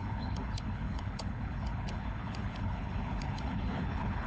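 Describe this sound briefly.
The 1.4-litre turbocharged four-cylinder of a 2015 Chevrolet Cruze idling, heard from inside the cabin as a steady low hum.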